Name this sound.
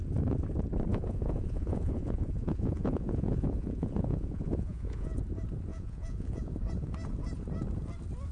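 goose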